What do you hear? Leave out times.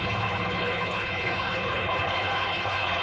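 Diesel freight locomotive's multi-chime air horn blowing long blasts over the rumble of the train.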